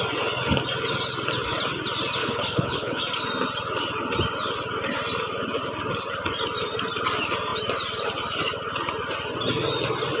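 Many small birds chirping over a steady low background hum, with a few scattered thumps.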